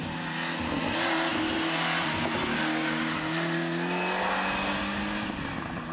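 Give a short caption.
Racing touring car engines at full throttle, working up through the gears with a step in pitch at each shift. There are three loud runs.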